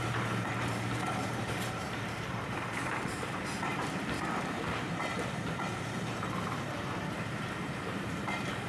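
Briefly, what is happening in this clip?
A Class 55 Deltic diesel locomotive's twin Napier Deltic two-stroke engines drone under load as it pulls a passenger train away.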